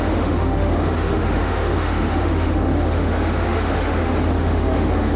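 Borewell drilling rig running loud and steady while air blows water up out of the bore, which gushes out from under a sack laid over the wellhead; the flow shows that the bore has struck water.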